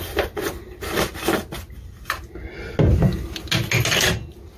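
Light clicks and taps of a spice shaker jar and plastic measuring spoons being handled while granulated garlic is measured out, with a louder knock a little past halfway and a short run of clicks after it.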